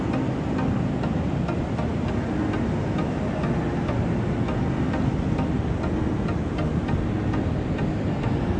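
Steady rush of surf and wind, with faint regular ticking about three times a second running through it.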